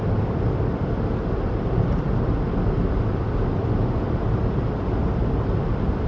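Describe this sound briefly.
A car driving at a steady speed: even engine and tyre noise on the road.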